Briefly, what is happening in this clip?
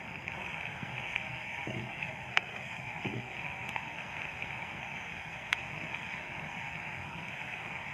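Wood campfire burning under a hanging cast iron pot.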